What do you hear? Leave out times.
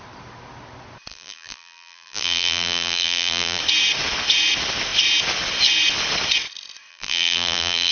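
Metal lathe turning a cast iron workpiece with a carbide tool.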